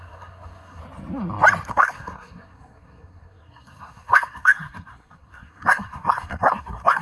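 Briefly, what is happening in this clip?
A husky and wolf dog pups play-wrestling, panting and scuffling.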